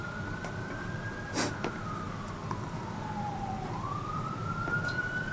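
Emergency-vehicle siren wailing: its pitch rises slowly, slides down over about two seconds, then rises again. A single short tap sounds about one and a half seconds in.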